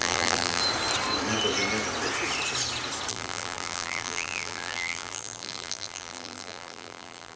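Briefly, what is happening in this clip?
Outdoor ambience with birds chirping, fading gradually down.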